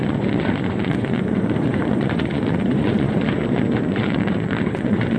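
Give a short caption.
Steady crackling static hiss, like worn analogue videotape noise, with a faint thin high whine running under it.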